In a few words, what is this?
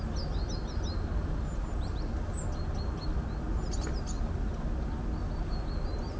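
bird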